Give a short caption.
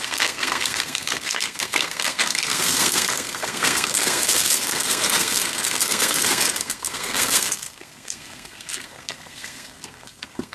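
Crinkly rustling of camping gear being handled, with many sharp clicks and a few knocks.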